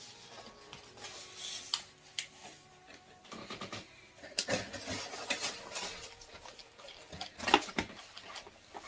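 Cardboard pizza boxes being handled, with scattered scrapes, rustles and light taps. The handling is louder about halfway through and again near the end.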